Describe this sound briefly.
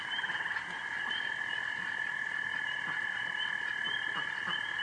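Chorus of frogs calling at night: a long steady trill that stops and starts again, over rows of rapid repeated higher-pitched calls.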